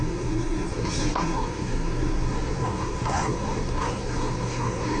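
Steel ladle stirring freshly added rice batter in an aluminium pot, with a sharp metal clink about a second in and softer knocks and scrapes of the ladle against the pot from about the middle on.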